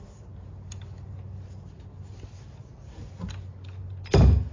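A 17 mm socket wrench being worked onto a motorcycle's oil-pan drain plug: faint rubbing and small clicks, then one loud sharp knock about four seconds in.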